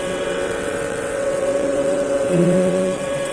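A steady pitch drone of several held tones, the reference pitch for Carnatic singing, with a brief low held tone joining it about two and a half seconds in.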